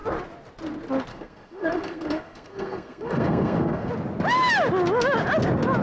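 Heavy rain falling, with a rumble of thunder building from about three seconds in. Over it, a dog barks repeatedly, loudest about two-thirds of the way through.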